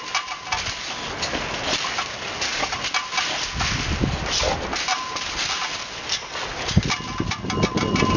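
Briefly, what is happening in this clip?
Chain-link kennel fence and metal gate rattling and clinking as excited dogs jump up against the wire.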